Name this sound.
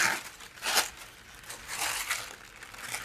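plastic bag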